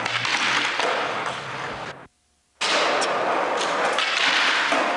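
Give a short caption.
Skateboard wheels rolling over rough pavement, a loud steady grinding rumble with a few small clicks.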